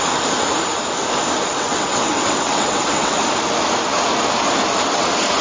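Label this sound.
golf shot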